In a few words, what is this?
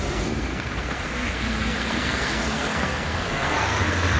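street ambience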